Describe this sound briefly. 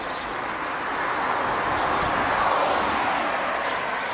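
A vehicle passing on the road.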